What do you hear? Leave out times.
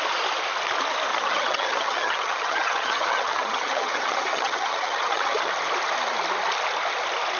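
Shallow rocky stream flowing over and between stones: a steady, even rush of water.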